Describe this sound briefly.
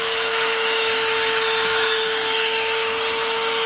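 Electric cattle clippers running with a steady, even hum, their blades shearing the long old hair from a Lakenvelder calf's coat.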